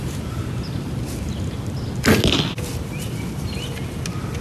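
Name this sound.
bow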